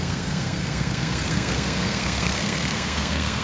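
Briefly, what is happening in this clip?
A pack of quarter midget race cars' small single-cylinder Honda engines running at racing speed, a steady drone.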